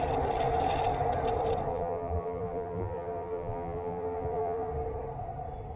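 Inside a driverless Dubai Metro train running on an elevated track: a steady rumble under a two-tone whine, with an extra rush of noise in the first two seconds. The whine eases slightly near the end.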